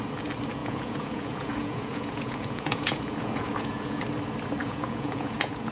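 Spicy red seafood stew of crabs, clams and pork belly bubbling steadily in a pan, with many small crackling pops. Two sharper clicks come about two and a half seconds in and near the end.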